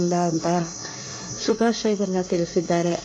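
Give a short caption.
Speech.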